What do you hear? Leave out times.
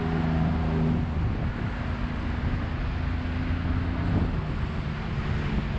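Outboard motor running as the aluminium boat crosses choppy water, with wind buffeting the microphone and water rushing and slapping along the hull.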